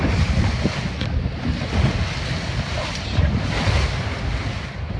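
Strong wind buffeting the microphone in a heavy low rumble, over choppy seawater rushing and splashing past a small open powerboat's hull. The water hiss surges about two seconds in and again in the middle.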